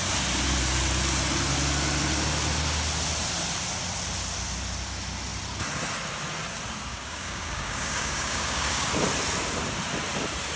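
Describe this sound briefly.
Heavy diesel trucks driving past on a wet road: a deep engine drone with tyre hiss, in a string of short clips that cut from one to the next.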